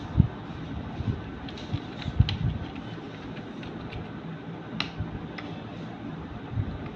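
Typing on a laptop keyboard: scattered, irregular key clicks, a few louder taps, over a faint steady hiss.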